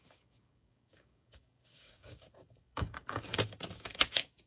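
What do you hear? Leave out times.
Paper handled on a craft table: rustling and sliding of paper strips, broken by sharp taps and clicks.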